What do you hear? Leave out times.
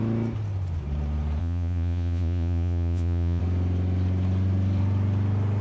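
Volkswagen Fusca 1600's air-cooled flat-four engine pulling under acceleration, heard from inside the cabin. Its pitch rises.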